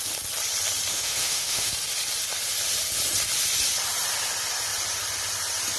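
Crab pieces frying in hot oil in an iron kadai, a loud steady sizzle.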